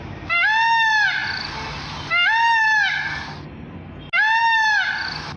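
Indian peafowl giving three loud calls about two seconds apart, each under a second long and rising then falling in pitch.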